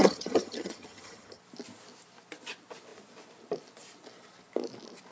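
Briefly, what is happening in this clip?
Black cat moving inside a cardboard box, its claws and body scraping and crackling against the cardboard.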